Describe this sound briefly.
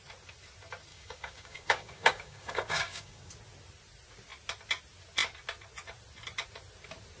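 Irregular small clicks and taps of a screwdriver working at the screws of a soldering station's plastic case. The screwdriver is too large for the unusual screw heads.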